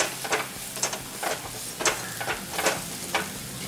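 Metal spatula scraping and stirring grated ridge gourd in an aluminium kadhai, about two strokes a second, over a steady sizzle of frying.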